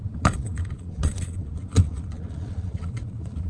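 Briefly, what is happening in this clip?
Cranked offset screwdriver working a rusted Phillips screw on a steel base plate: irregular small metallic clicks and scrapes as the tip slips and bites in the screw head.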